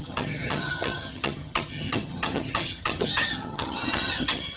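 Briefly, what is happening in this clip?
Pigs in a pen: a sow and her piglets, with piglets giving short high squeals now and then.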